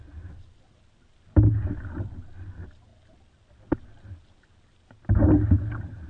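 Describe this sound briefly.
Open canoe being paddled.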